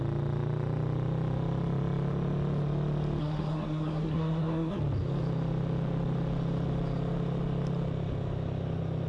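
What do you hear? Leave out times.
Yamaha YZF-R3's 321 cc parallel-twin engine under way.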